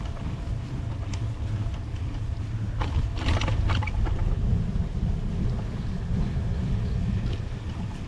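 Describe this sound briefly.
Wind buffeting the microphone of a camera mounted on a road bike climbing a steep hill, a steady low rumble.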